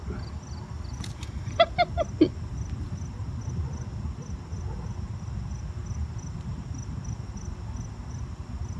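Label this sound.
cricket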